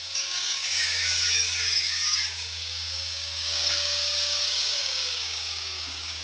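Handheld angle grinder cutting through a steel truck frame rail with a high hissing grind. It breaks through and runs free with a steady whine, then winds down in pitch over the last couple of seconds as it is switched off.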